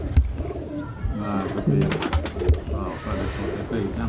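Domestic pigeons cooing, with a quick run of sharp clicks about two seconds in.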